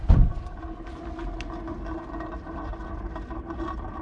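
A tap is opened with a single loud clunk, then water runs under pressure through the hose into the motorhome's fresh-water tank, with a steady humming whine over a low rumble.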